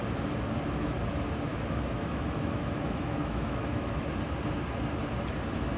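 Steady hum of a stationary Taiwan Railway EMU500 electric multiple unit, with a faint click about five seconds in.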